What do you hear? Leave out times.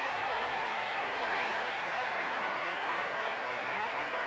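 Large arena crowd applauding and cheering in a steady, unbroken wash of noise, heard through a dull 1940s fight-film soundtrack.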